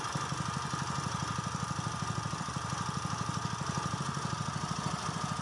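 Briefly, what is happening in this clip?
GX200-type single-cylinder four-stroke petrol engine running at a low speed with a pulsing beat.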